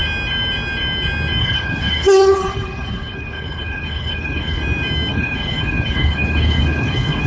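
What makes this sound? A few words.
crossing alarm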